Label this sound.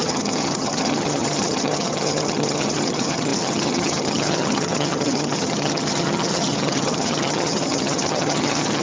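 wind noise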